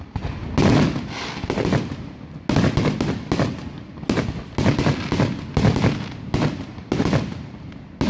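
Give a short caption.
Aerial fireworks shells bursting one after another in a string of sharp booms.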